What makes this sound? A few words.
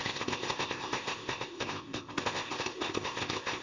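blender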